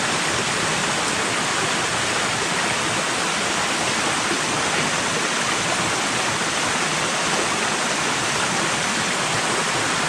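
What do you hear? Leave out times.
Shallow forest stream running steadily over rocks.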